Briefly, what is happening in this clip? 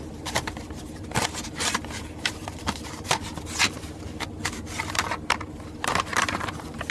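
Plastic CD jewel case being handled: a string of sharp, irregular clicks and taps as the hard plastic case is turned over and fingered.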